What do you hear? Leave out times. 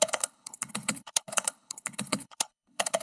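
Computer keyboard typing.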